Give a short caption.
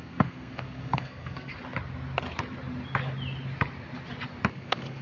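A basketball bouncing on a concrete court.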